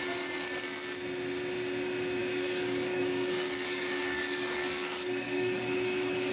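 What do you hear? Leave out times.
Table saw running steadily while a thin oak strip is ripped through it in several passes, the blade rasping through the wood each time.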